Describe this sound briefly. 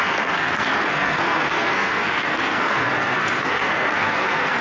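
Audience applauding, a steady dense patter of many hands clapping that keeps on without letting up.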